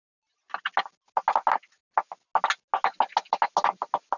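Dry-erase marker writing on a whiteboard: a quick series of short, squeaky strokes, starting under a second in as the letters are written.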